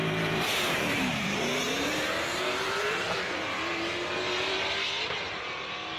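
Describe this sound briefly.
Cammed 1994 Camaro LT1 V8 with its exhaust cutout open, launching hard off the drag-strip start line and accelerating away at full throttle.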